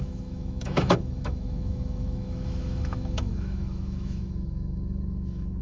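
Car cabin with the engine running, a steady low hum. A short cluster of clicks and knocks about half a second in is the loudest sound, with a few single clicks later.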